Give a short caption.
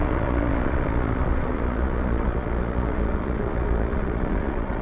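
Electric bike riding at speed.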